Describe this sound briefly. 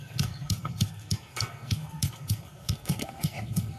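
Garlic cloves being crushed with a stone roller on a flat grinding stone (shil-nora).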